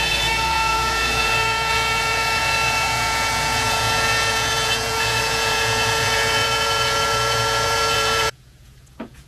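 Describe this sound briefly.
CNC router spindle cutting plywood: a loud, steady high whine of several tones over a dense hiss.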